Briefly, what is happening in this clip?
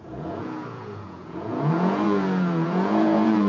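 Honda F20Z1 2.0-litre 16-valve four-cylinder engine running and being revved.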